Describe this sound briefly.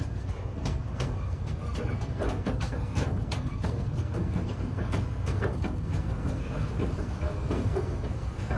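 Riding on a steam-hauled narrow-gauge park train: the cars run with a steady low rumble and the wheels clack over the rail joints.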